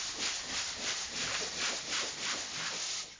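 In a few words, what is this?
pressure washer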